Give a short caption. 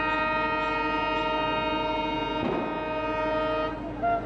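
WDM-3A diesel locomotive sounding its multi-tone air horn in one long steady blast.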